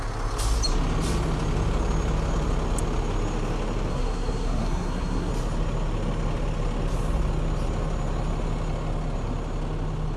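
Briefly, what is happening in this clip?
Fire engine's diesel engine running as the truck drives past, a steady low rumble.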